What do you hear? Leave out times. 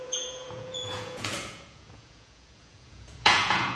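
Heavy steel parts being handled on a metal workbench: two short ringing metallic clinks early on.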